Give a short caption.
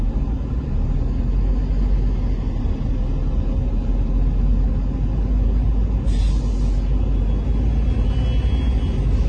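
A car driving slowly through city traffic: a steady low road and engine rumble.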